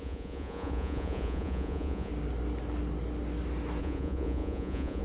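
A steady low rumble with a constant mechanical hum, slightly louder from about half a second in.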